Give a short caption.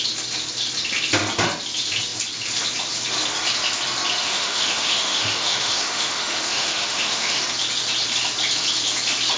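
Flour-dredged chicken breast sizzling steadily in hot olive oil in a cast iron skillet, with occasional small crackles.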